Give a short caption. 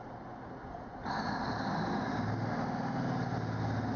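A Class 222 Meridian diesel multiple unit running through at speed, a loud rushing of wheels and air over a heavy rumble.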